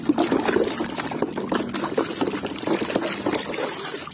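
Muddy water sloshing and splashing in a plastic tub as a hand scrubs a plastic mask under the surface. The splashing eases off near the end as the mask is lifted out.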